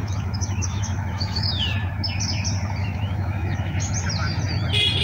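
Small birds chirping and twittering throughout, many short calls sweeping downward in pitch, over a steady low hum; a louder call stands out near the end.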